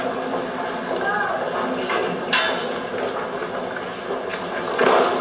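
Steady murmur and room noise from a seated audience in a gymnasium, with a loud thud about four and a half seconds in as a karateka is thrown to the floor with the technique byōbudaoshi.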